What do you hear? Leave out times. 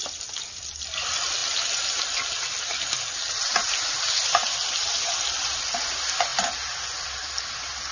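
Cumin seeds sizzling in hot oil in a non-stick pan, with the clicks and scrapes of a metal slotted spoon stirring.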